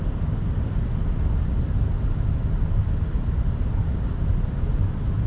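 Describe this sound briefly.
A car driving slowly, its engine and tyre rumble heard from inside the cabin.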